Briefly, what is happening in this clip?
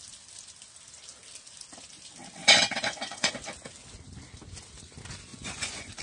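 Irregular light clicks and knocks of utensils against dishes.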